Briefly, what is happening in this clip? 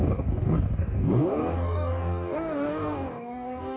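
Lamborghini Aventador LP700-4's V12 through a valvetronic exhaust with cat-less mid pipes. A few sharp revs give way to a hard launch with wheelspin, and the car accelerates away. The engine pitch climbs in each gear, with three upshifts marked by sudden drops, and the sound grows fainter as the car draws away.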